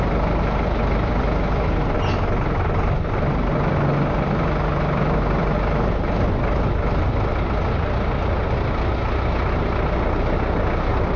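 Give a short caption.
Sonalika Worldtrac 60 RX tractor's diesel engine running steadily as the tractor is driven slowly.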